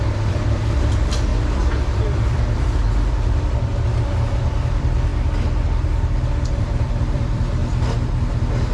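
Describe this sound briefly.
Willys jeep's engine running steadily under way, a low even drone, with a few light clicks and rattles.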